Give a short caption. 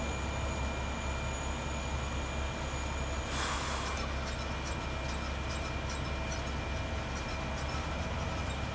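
International DT466 six-cylinder diesel engine running steadily on the parked bucket truck while its Altec hydraulic aerial boom is lowered.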